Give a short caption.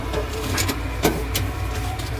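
Steady low machine hum from a veterinary oxygen and nebulizer (inhalation) cage running.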